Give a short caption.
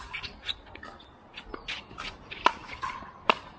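Sharp pocks of pickleball paddles hitting the plastic ball in a rally.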